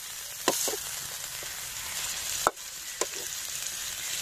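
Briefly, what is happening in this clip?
Raw chicken pieces sizzling as they fry in hot oil with browned onions and garlic-ginger paste in a steel pot.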